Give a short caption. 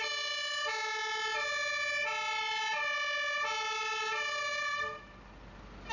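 German two-tone fire-engine sirens sounding as a convoy of fire trucks drives past, one siren after another, each alternating evenly between a high and a low note.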